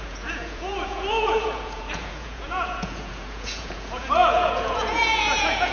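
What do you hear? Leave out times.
Live football match sound: indistinct calls and shouts from players and a small crowd, with a few sharp thuds of the ball being kicked.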